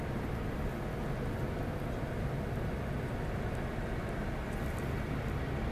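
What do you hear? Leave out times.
Airbus A350-900 cabin noise on the approach: a steady rumble of airflow and engines heard from inside the cabin.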